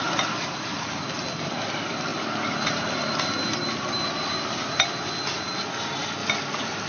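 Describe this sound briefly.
Scrambled egg frying and sizzling on a hot griddle, stirred and chopped with a metal spatula that scrapes and taps the pan over and over.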